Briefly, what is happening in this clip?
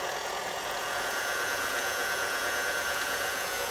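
KitchenAid stand mixer motor running steadily, its beater churning a thick pumpkin cheesecake filling in a stainless steel bowl.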